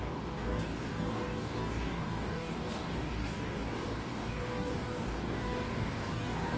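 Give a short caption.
Steady low rumble of city background noise, with a faint hum that comes and goes.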